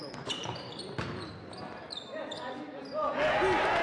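Basketball sneakers squeaking on a hardwood gym floor and a ball bouncing during play. About three seconds in, loud shouting voices start up suddenly and carry on.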